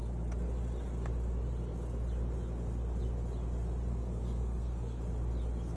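A loud, steady, low mechanical hum with an even droning tone that does not change.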